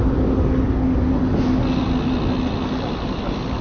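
Steady wind rumble and riding noise on the microphone during a bicycle ride, with a low steady hum that stops about two-thirds of the way through.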